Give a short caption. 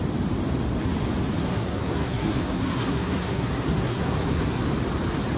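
Heavy ocean surf breaking: a continuous wash of wave noise.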